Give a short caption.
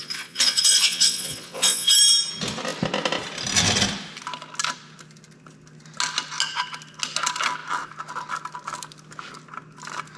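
Fuel-line hose-end fitting being threaded together with a wrench and fitted on the engine.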